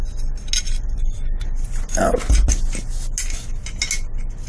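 Small metal parts clicking and clinking as hands handle a metal rifle handguard rail and work a screw into a rail section, with a dull handling thump about halfway through.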